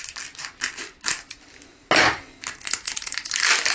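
Scissors cutting open a foil Pokémon card booster pack, the wrapper crinkling and crackling, with a loud crackle about two seconds in and another near the end.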